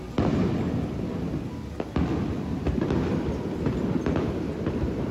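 Fireworks display: aerial shells bursting with sharp bangs, about five of them, the loudest about half a second in, with crackling and rumble between them.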